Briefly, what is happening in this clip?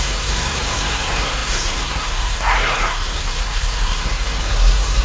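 Road traffic heard from inside a moving vehicle.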